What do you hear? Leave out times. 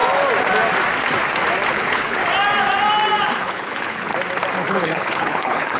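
Large theatre audience applauding steadily, with voices calling out over the clapping.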